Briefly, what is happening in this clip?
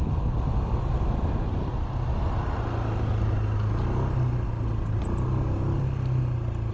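Yamaha Smax 155 scooter's single-cylinder engine under way, with wind rushing over the microphone.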